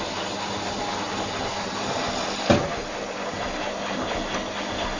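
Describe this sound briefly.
Indesit front-loading washing machine running, the drum turning with a steady motor hum and rumble.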